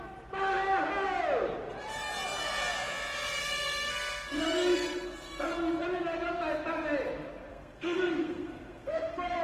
Sec., Jinan Rd., Zhongzheng Dist., Taipei City - Protests
Protest against U.S. beef, Rode NT4+Zoom H4n
中正區 (Zhongzheng), 台北市 (Taipei City), 中華民國, 8 March 2012, 11:21